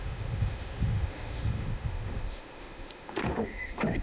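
Low rumbling noise, then, about three and a half seconds in, the driver's door of a Toyota HiAce van is unlatched and pulled open with one sharp, loud click.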